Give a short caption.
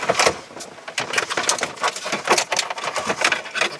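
Handling noise from a car head-unit install: a double-DIN mounting bracket and plastic trim frame being pushed into the dash opening, with wires rustling and parts clicking and scraping in an irregular run of small knocks.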